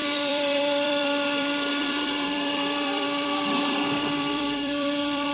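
Acctek 1325 ATC CNC router's spindle running with a steady whine as the bit cuts a wooden board, a hiss of cutting noise over it. The cutting noise fades near the end.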